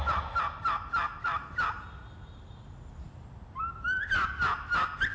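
Wild turkeys calling at close range: a run of quick, evenly spaced notes, a short pause, then another run starting about three and a half seconds in.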